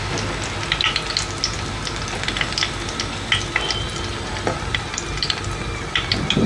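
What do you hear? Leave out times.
Samosas deep-frying slowly in oil on a low flame, nearly done: a faint sizzle with scattered small pops and crackles.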